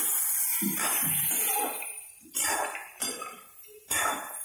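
Soya chunks frying in hot oil in a steel kadhai while a metal spoon stirs them. A steady sizzle for the first second or so, then several sudden scrapes and clinks of the spoon against the pan.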